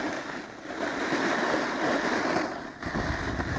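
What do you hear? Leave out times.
Wind rushing over the microphone, buffeting harder several times, over the steady hiss and scrape of a snowboard's edge across packed snow.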